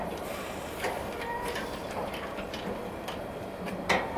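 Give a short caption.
Chain-and-sprocket drive of a motorised rotating-skewer grill running, the skewer gears turning with a steady ticking, clicking whir. Now and then a sharper clack stands out above it.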